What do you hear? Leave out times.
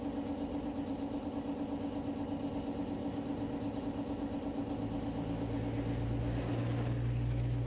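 Steady, loud engine-like motor hum at an unchanging pitch.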